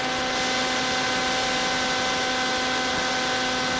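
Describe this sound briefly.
Electric motor and propeller of an Easy Star RC plane in flight, heard through its onboard camera: a steady hum held at one pitch over a hiss of air noise.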